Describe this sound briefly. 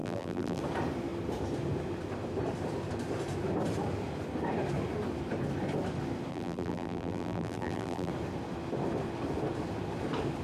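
A JR 115 series electric train running at speed, heard from inside the car. Steady wheel-on-rail running noise carries a steady hum, with irregular clicks as rail joints pass under the wheels.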